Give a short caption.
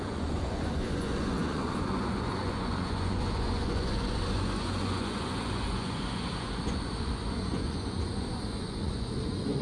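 Nottingham Express Transit tram approaching and running past on street track: a steady rumble of wheels on rail under a high whine.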